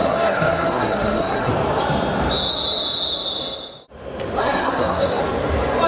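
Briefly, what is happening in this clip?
Futsal game sound in a large hall: a ball thudding and bouncing on a wooden floor, with players' shouts echoing.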